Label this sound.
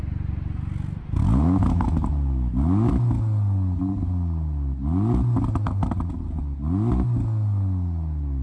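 car exhaust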